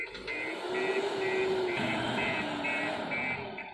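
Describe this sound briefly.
Diesel engine of a JCB backhoe loader running under load, its pitch rising and falling as the machine moves and works the bucket.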